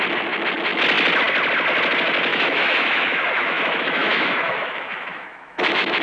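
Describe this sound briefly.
Sustained machine-gun fire from a German MG42 mixed with rifle shots, firing almost without a break.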